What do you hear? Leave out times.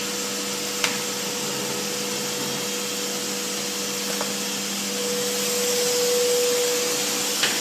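Foliant laminating machine running.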